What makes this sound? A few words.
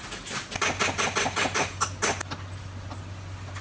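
wood knocking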